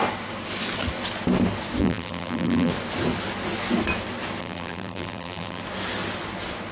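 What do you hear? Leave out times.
Hard plastic and metal parts of a DeWalt DCH273 rotary hammer clicking and knocking as they are handled: the SDS chuck sleeve is worked onto the front spindle. A handful of sharp clicks come at irregular intervals.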